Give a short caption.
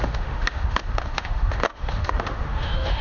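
Skateboard urethane wheels rolling on concrete, broken by repeated sharp clacks of the tail popping and the board landing as kickflips are tried on banks and ledges.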